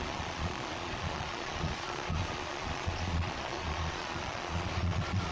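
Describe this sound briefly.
Soft handling noise and rustling with uneven low bumps as the USB adapter and stand fitting are worked onto a heavy metal microphone by hand, over a faint steady hum.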